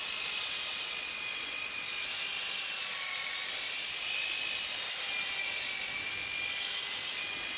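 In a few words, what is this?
polisher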